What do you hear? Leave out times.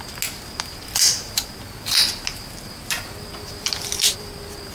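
Masking tape being torn and pressed around a small brass lighter part, a scattering of crackles and clicks.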